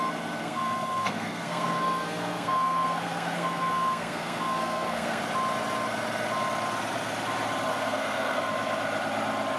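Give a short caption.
1997 Ford LTL9000 tri-axle dump truck's diesel engine running as the truck maneuvers.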